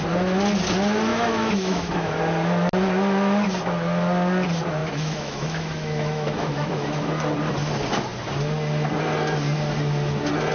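Ford Sierra Cosworth rally car's turbocharged 2.0-litre four-cylinder engine under hard driving, heard from inside the cabin. The engine pitch climbs and falls back several times as the driver works through the gears and lifts off between bends.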